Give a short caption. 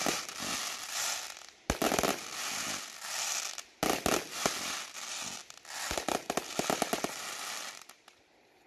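Da Wei Detonator 196-shot compound firework box firing: a dense, near-continuous string of shots and aerial bursts.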